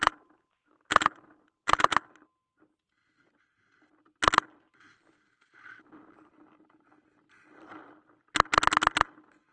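Paintball marker firing in short bursts of sharp cracks: a pair, another pair, a quick cluster, a single shot, then a rapid string of about eight shots near the end.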